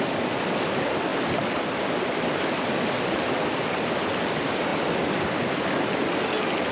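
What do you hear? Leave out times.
Shallow creek rapids.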